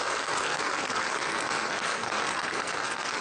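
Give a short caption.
Crowd applauding steadily, a dense patter of many hands clapping.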